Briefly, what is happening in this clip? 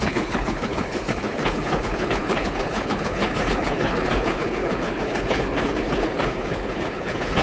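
Steam train running along the line, its wheels clattering quickly and evenly over the rail joints.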